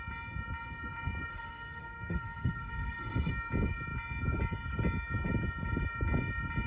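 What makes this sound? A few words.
crossing bell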